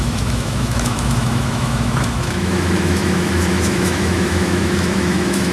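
A steady low motor hum that shifts to a slightly different pitch a little under halfway through, with a few faint clicks from hands pulling apart sticky jackfruit.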